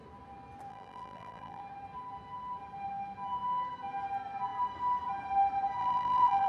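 Japanese ambulance siren sounding its two-tone hi-lo 'pee-poo' pattern, alternating about every half second and growing steadily louder as the ambulance approaches.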